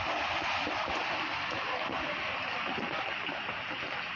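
Rain and running water on a flooded street: an even hiss with many small drops and splashes scattered through it.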